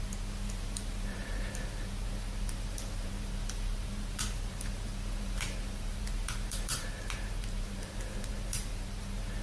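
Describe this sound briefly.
Four-wheel combination padlock being decoded by shackle pull: its number wheels are turned under tension, giving about a dozen small sharp clicks at irregular intervals.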